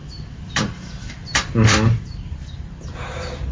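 Beer being sipped and swallowed, from a glass and straight from the bottle. A few short clicks of lips and glass come first, then one short throaty gulp about one and a half seconds in, the loudest sound.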